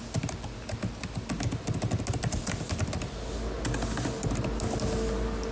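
Typing on a keyboard: a quick, irregular run of key clicks, densest in the first half and thinning out later.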